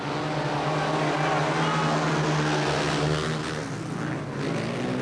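A pack of speedway bikes, each with a 500 cc single-cylinder methanol engine, racing round the track with their engine notes bending up and down in pitch. They are loudest in the middle and ease off a little near the end as the pack moves on.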